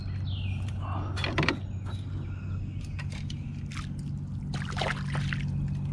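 A hooked largemouth bass splashing at the surface as it is netted beside a canoe, with a louder splash about one and a half seconds in and another around four and a half seconds in. A steady low hum runs underneath.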